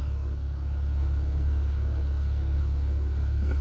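A steady low hum with no other sound on top of it.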